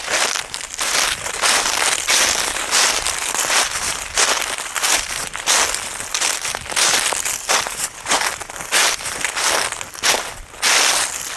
Sound effects > Human sounds and actions
Footsteps through Leaves, Slow to Fast
Footsteps through leaves from a slow walk to a fast pace. Recorded with a ZOOM H6 and a Sennheiser MKE 600 Shotgun Microphone. Go Create!!!
crunchy, footsteps, leaves, nature, steps, walking, woods